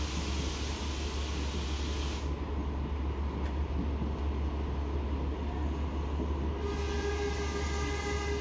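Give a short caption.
Steady heavy rumble of a moving metre-gauge passenger train heard from inside the coach, with a high hiss that swells and fades a few times.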